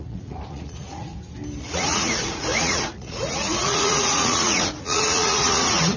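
36V cordless drill run in three short bursts, drilling into the coconut shell, its motor speeding up and slowing down with each squeeze of the trigger. The first burst comes about one and a half seconds in; the last two are longer and nearly back to back.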